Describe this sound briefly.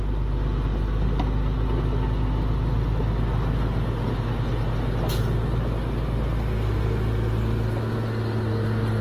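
Dump truck's diesel engine running under load as the hydraulic hoist tips the bed and rock spills out.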